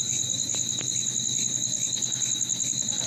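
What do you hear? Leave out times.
Crickets chirping steadily in a fast, even pulse, over a constant high tone and a low hum.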